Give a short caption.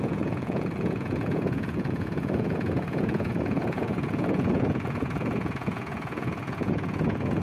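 Sonalika DI 745 III tractor's diesel engine running steadily as the tractor drives off along a dirt track.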